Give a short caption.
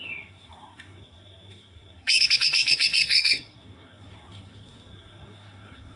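Female greater green leafbird (cucak ijo) singing in the rapid-fire 'nembak' style.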